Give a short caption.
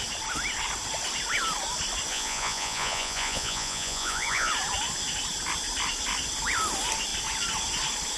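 Outdoor natural ambience: a steady, high-pitched insect chorus drones throughout, with short chirping calls scattered through it.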